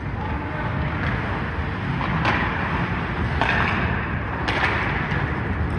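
Ice hockey play on a rink: skate blades scraping on the ice and sharp clacks of sticks and puck, several times over a steady rink hum.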